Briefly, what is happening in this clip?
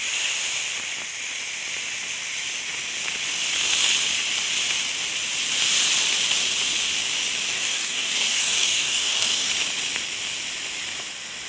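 Small 3D-printed solid-propellant rocket motor, with a 50% oxidizer resin grain and graphite nozzle, burning.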